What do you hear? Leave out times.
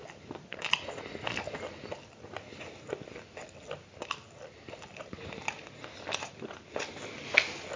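Close-miked eating: a person chewing, biting and crunching food, with irregular wet mouth clicks and smacks and one louder snap late on.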